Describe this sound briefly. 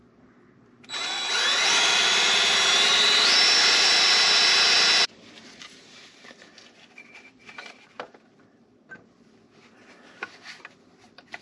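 Power drill drilling out a broken exhaust manifold stud in the cylinder head.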